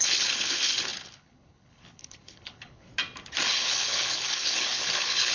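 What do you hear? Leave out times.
Cordless electric ratchet backing out a front brake caliper bracket bolt. A few short clicks and brief bursts.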